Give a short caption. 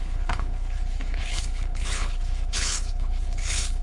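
A sheet of A4 paper being folded and creased by hand: a string of short papery swishes and scrapes as the fingers slide along the folds. A steady low electrical hum runs underneath.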